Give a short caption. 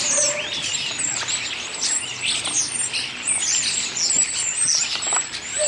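A group of common starlings singing together in a chorus: a continuous tangle of high whistles and rising and falling slurs, with short runs of lower warbling notes now and then.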